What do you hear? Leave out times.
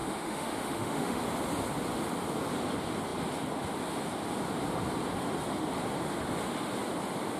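Surf washing in steadily and breaking against a rocky shore, with wind on the microphone.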